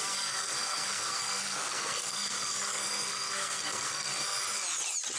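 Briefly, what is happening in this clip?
Hand-held immersion (stick) blender running in a stainless steel pot of vegetable soup, pureeing it into a velouté: a steady motor whir with the blade churning the liquid.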